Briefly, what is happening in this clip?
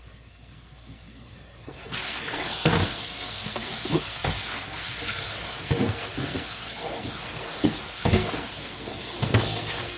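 Salted cutlassfish pieces frying in hot oil in a frying pan.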